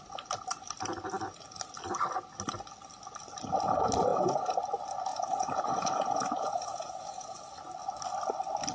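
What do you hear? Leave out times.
Underwater sound of a scuba diver's regulator breathing.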